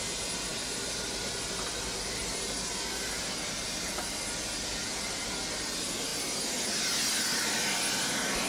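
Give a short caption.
Tour helicopter's turbine engine and rotor running on the ground: a loud, steady rush with a faint high whine.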